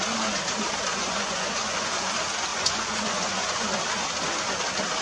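Steady rain falling, an even hiss, with one sharp tick about two and a half seconds in.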